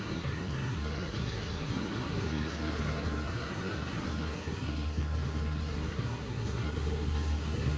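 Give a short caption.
Diesel locomotive of an express passenger train drawing into a station.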